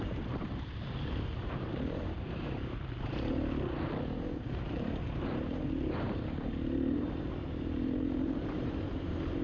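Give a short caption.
KTM EXC 250 F enduro bike's single-cylinder four-stroke engine running under load, its pitch rising and falling with the throttle, with scattered knocks and clatter from the bike over rough ground.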